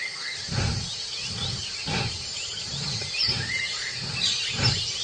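Tiger sniffing at the base of a tree, short low sniffs repeating about twice a second as it follows a scent. Small birds chirp faintly in the background.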